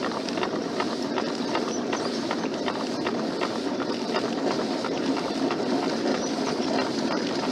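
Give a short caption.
Water rushing and splashing along a pedal-powered boat under way, with a steady hiss and many small clicks and knocks.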